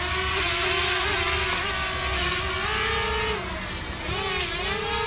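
Small DJI quadcopter drone hovering and climbing overhead: a steady propeller buzz whose pitch wavers up and down as the motors adjust, over a low rumble.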